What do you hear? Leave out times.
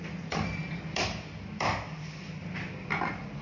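A heavy cleaver chopping half-grilled free-range chicken into small pieces on a wooden stump chopping block.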